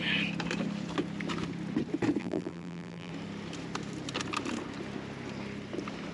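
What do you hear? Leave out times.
Scattered knocks and clicks of gear being handled on a plastic fishing kayak.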